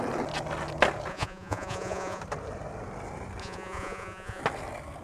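Skateboard wheels rolling over rough asphalt, with a few sharp clacks from the board, the loudest about half a second in.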